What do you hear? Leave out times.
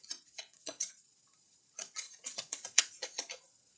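A deck of oracle cards being shuffled and handled: quick, irregular runs of light clicks as the cards slap and flick against each other.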